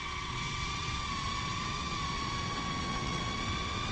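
Small FPV quadcopter's brushless motors and propellers whining at a fairly steady pitch, with only slight drifts, over a low rushing noise of prop wash and wind.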